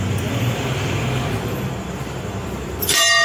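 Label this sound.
temple bell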